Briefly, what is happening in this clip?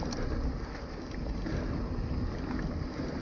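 Mountain bike rolling down a rocky dirt trail: steady tyre crunch on gravel and stones with constant small rattles and ticks from the bike.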